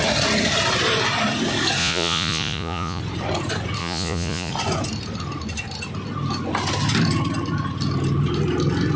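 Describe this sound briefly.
Auto-rickshaw on the move, heard from inside the open passenger compartment: its small engine running, with the body rattling and road noise.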